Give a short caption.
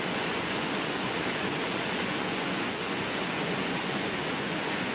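Loud, steady rush of whitewater rapids and a creek waterfall drop.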